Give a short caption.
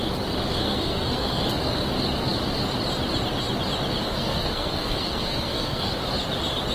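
Insects chirping in a steady, rapidly pulsing trill over a low background hum.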